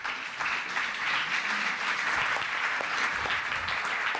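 Conference audience applauding: a sustained round of clapping that swells over the first second and holds steady.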